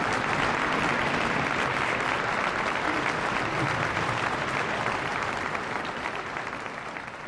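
Applause from many people clapping, starting suddenly, holding steady, then fading away near the end.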